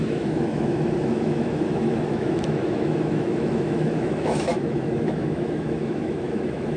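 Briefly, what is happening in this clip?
A kitchen appliance motor running with a steady hum.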